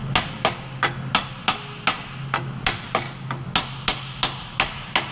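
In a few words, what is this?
rubber mallet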